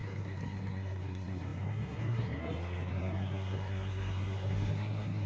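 Long-tail boat's exposed, unmuffled engine running hard at speed, a steady low drone whose note dips briefly about one and a half seconds in and then holds steady.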